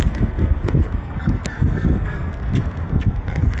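Wind rumble and handling knocks on a phone microphone. About one and a half seconds in, a bird calls a quick run of about five short notes.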